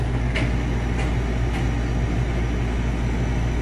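Steady low background rumble with a few faint clicks, no speech.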